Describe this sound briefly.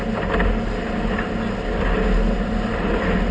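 An inflatable boat's outboard motor running under way, with wind and water noise.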